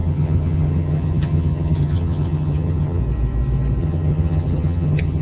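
Steady low rumble and hum, with a few faint clicks.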